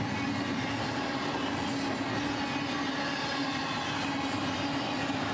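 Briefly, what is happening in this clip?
Double-stack intermodal freight train's well cars rolling past: steady noise of steel wheels on the rails, with a constant hum underneath.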